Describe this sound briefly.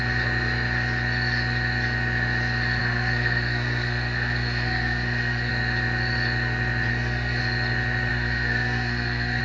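Steady electrical hum from the nest camera's audio, made of several constant tones from low to high, with no change in level.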